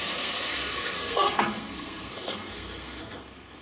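Chicken pieces sizzling in hot mustard oil in a pot, with a few metal clinks about one and a half seconds in. Near the end the sizzle drops sharply as the pot is covered with a steel lid.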